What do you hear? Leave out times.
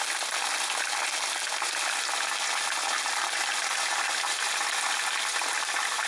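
Chicken pieces frying in a skillet of hot oil: a steady sizzle of bubbling oil, thick with fine crackles.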